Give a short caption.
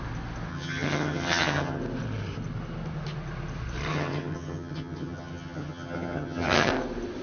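Ford Mustang GT's V8 running with Kooks 1-7/8-inch long-tube headers, high-flow cats and an X-pipe with the resonator and muffler deleted: a loud, deep exhaust note whose pitch shifts a few times.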